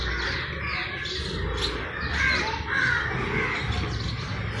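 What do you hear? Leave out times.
Many small birds chirping and calling without pause.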